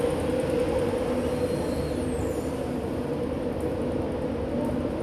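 LNER Mark 4 passenger coaches rolling past along the platform: a steady rumble of the wheels and running gear with a constant hum underneath.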